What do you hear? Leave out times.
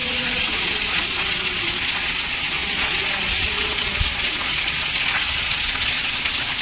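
Heavy rain pouring onto paved lanes and rooftops: a steady, even hiss, with runoff from a roof spout splashing on the ground. Now and then gusts of wind rumble on the microphone.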